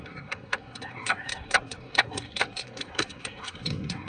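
Ratchet wrench clicking in short, irregular strokes, about three or four clicks a second, while exhaust manifold nuts are run down.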